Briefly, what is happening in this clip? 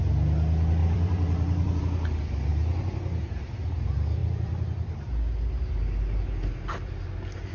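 Loud low rumble around a car.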